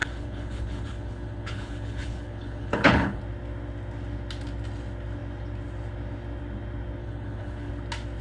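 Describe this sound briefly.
Kitchen knife and hands working a dragon fruit on a plastic cutting board.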